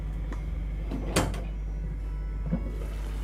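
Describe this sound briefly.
Three short, sharp knocks of cookware over a steady low hum.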